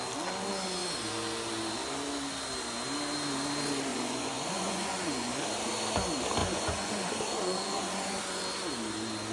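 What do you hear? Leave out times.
Cordless stick vacuum running over a rug, sucking up shreds of tissue paper: a steady high motor whine over airflow hiss, with a lower hum that wavers in pitch.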